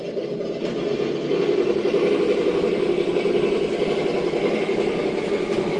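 Traxxas TRX-4 RC crawler's electric motor and geared drivetrain whining steadily as it climbs a steep 53-degree slope board, getting louder about one and a half seconds in. A low thump comes near the end.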